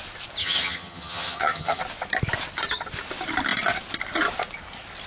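Scattered sharp clinks and knocks of hard objects being handled, a few with a short ringing tone, the loudest ones about one and a half, two and a half and three and a half seconds in.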